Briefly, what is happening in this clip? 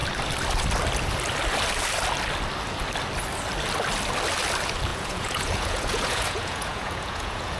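River water moving and lapping, with wind rumbling on the microphone and a few brief louder noises.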